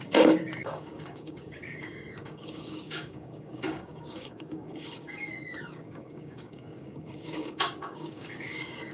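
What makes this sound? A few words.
power tools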